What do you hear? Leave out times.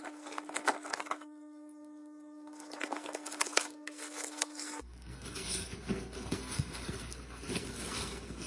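Cardboard shipping box being opened by hand: packing tape tearing, flaps handled and packing paper crinkling, in irregular bursts of rustling and clicks.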